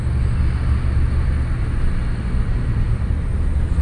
美崙海濱公園, Hualien City - Construction sounds harbor area
In the roadside park, Cicadas sound, Traffic Sound, Construction sounds harbor area
Binaural recordings
Hualien County, Taiwan, 27 August 2014, 18:34